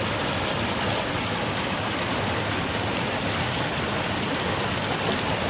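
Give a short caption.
A shallow rocky stream rushing steadily over stones.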